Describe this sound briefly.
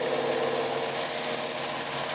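Homemade drum sander driven by a small 80 W electric motor, running with a steady hum while a wooden board is fed under the sandpaper drum, with the hiss of sanding over it. The motor is far too weak for the job and only barely gets up to speed.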